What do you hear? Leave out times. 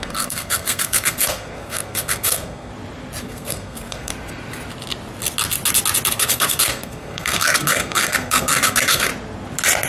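A hand nail file rasping back and forth across artificial gel nails in quick strokes.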